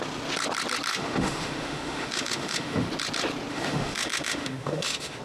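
Press camera shutters firing in four quick bursts of several clicks each, over a low steady hum.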